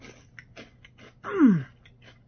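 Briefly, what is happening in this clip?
A crunchy churro fry bitten and chewed.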